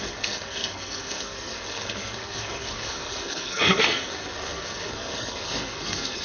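Brush scrubbing epoxy resin onto bare plywood in quick back-and-forth strokes, with one louder, longer scrape about three and a half seconds in.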